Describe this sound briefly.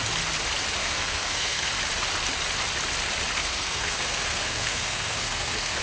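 Small waterfall splashing steadily as thin streams of water spill over mossy rocks into a shallow pool; an even, hissy rush with no change.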